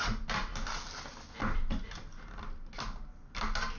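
Packaging of a trading card box being handled and opened by hand: a run of crinkly plastic and cardboard rustles and clicks, with sharper snaps about one and a half seconds in and again near the end.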